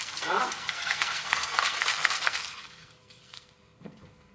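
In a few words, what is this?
ice in pot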